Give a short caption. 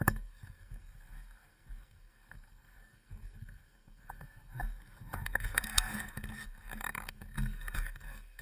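Handling noise close to the camera: irregular rustling and knocks over a low rumble.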